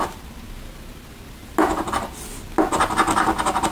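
A coin scratching the coating off a paper scratch card in rapid back-and-forth strokes: a short burst at the start, a sudden scrape about two seconds in, and a longer run of scratching through the last second.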